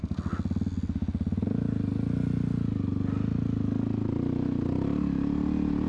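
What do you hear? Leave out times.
Dirt bike engine running while riding, its pitch rising and falling again and again as the throttle is opened and closed.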